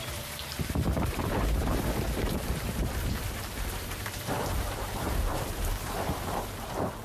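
Thunderstorm: rain falling steadily, with low rumbling thunder that is loudest a half to two and a half seconds in and swells again later.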